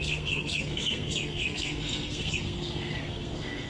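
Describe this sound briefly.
Small birds chirping in bursts of rapid trills over the steady hum of a helicopter flying overhead, the hum slowly fading.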